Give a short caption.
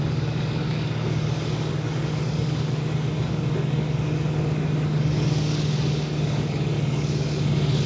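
Amphibious assault vehicle's diesel engine running with a steady low drone, growing louder as the tracked vehicle comes through the shallows toward the beach.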